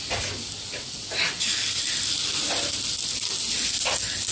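Rava (semolina) batter sizzling faintly as spoonfuls are dropped into the hot oiled cavities of an appe pan. A few light taps of the steel spoon come between the spoonfuls.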